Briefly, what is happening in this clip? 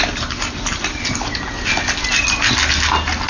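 Staffordshire bull terrier eating from a stainless steel bowl: irregular clicks and clinks of food and teeth against the metal, with wet chewing.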